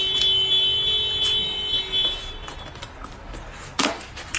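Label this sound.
eating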